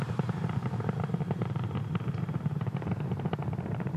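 Falcon 9 first stage's nine Merlin 1D engines heard from the ground as the rocket climbs: a steady low rumble with dense crackling.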